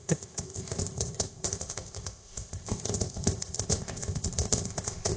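Typing on a computer keyboard: a quick, irregular run of faint key clicks that stops just before the end.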